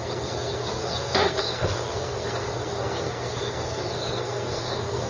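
Birds chirping faintly: several short, high, falling chirps over a steady hiss, the loudest about a second in.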